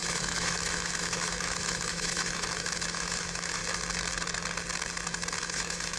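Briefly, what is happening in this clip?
AC TIG arc from an EWM Tetrix XQ 230 AC/DC welder on a green pure-tungsten electrode, running on the balling function to form a ball on the tip.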